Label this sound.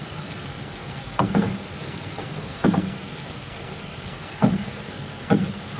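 bird feeding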